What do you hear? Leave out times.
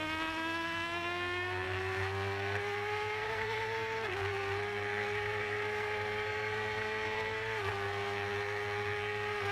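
Honda supersport race bike's engine at high revs, heard from on board over wind rush.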